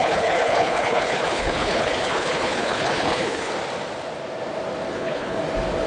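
Three-rail O-gauge model trains running on the layout: a steady whirring of motors and wheels rolling on the track. It dips briefly about halfway through and then carries on.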